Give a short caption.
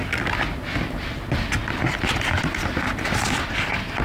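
Cardboard box and paper booklets being handled.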